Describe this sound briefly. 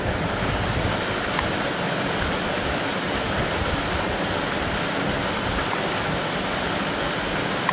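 Steady rushing of water pouring through a dam, even and unchanging throughout, with a couple of faint clicks over it.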